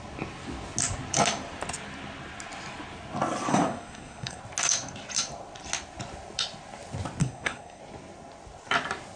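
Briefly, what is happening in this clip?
Small plastic Lego pieces clicking and clattering as they are handled and set down on a wooden tabletop, a dozen or so scattered sharp clicks.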